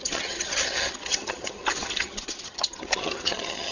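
Close-miked crackling and scraping of a paper ice cream tray handled by fingers, then a wooden spoon scraping ice cream from a plastic cup, with many small clicks and eating mouth sounds. The loudest scrape comes about three and a half seconds in.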